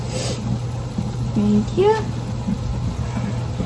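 Corn frying down in butter in a skillet, a faint steady sizzle over a low hum, with a short voice about halfway through.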